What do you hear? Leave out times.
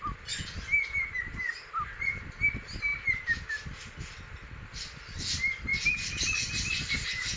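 Cockatiel singing.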